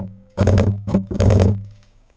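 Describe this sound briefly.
Airsoft rifle firing on full auto in bursts, fast even rattling shots over a buzzing motor hum.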